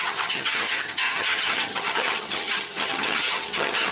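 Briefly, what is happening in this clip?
Electric coconut shredder running loaded with coconut waste, a dense clatter of pieces being chopped and knocking inside the housing.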